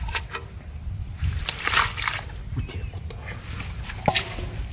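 Bare hands squelching and splashing in shallow mud and water, groping for fish, with irregular wet slaps and sloshes.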